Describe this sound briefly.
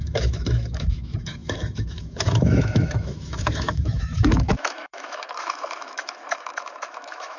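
Hands working by feel at the pedal bracket under a car's dashboard, handling small plastic and metal parts: scattered clicks, taps, scrapes and rustles.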